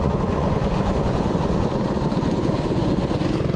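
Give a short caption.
Minibike's small engine running steadily.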